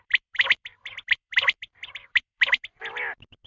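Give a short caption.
Common quail calling over and over.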